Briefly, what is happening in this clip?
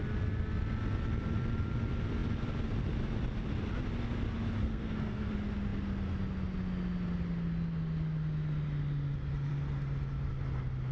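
Kawasaki Z900's inline-four engine running at steady throttle on a climb.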